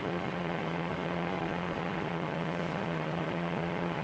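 Steady machine hum with a constant airy whir, as from a running fan.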